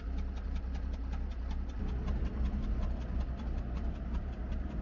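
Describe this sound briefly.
Magirus Deutz truck's air-cooled Deutz diesel engine running after a restart, with a rapid, even ticking over a steady low rumble: a noise it did not make before, and the engine is soon found pushing smoke out of its oil breather, a sign of an engine fault.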